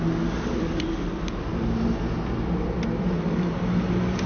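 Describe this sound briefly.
Steady motor-vehicle noise: a low engine hum with traffic, scattered with a few light clicks.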